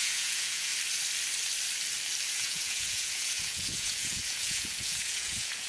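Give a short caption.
Steady sizzle of food frying.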